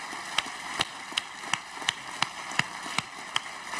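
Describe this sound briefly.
An audience applauding.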